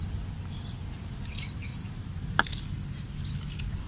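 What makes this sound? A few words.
bird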